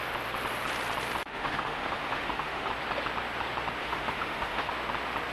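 Trail camera's own recording noise: a steady hiss with a fast, even ticking of about five or six ticks a second, broken by a brief dropout about one and a half seconds in.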